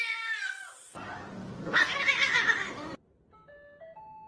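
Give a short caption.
Cat giving a long, drawn-out yowl that bends in pitch.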